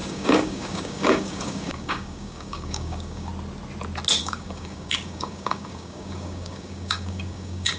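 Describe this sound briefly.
Close-miked chewing of Russian chalk.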